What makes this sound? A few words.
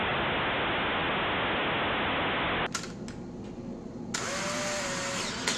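instant camera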